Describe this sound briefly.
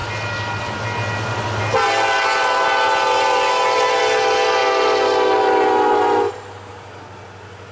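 Union Pacific diesel locomotive horn blowing as the lead units approach and pass.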